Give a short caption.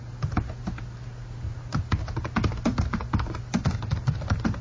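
Typing on a computer keyboard: runs of quick keystrokes with a couple of short pauses, over a steady low hum.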